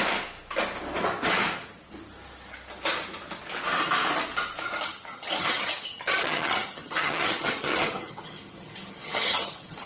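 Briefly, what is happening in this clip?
Steel punches and hand tools clattering and knocking on a workbench in irregular bursts.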